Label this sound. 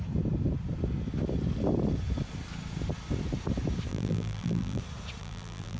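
wind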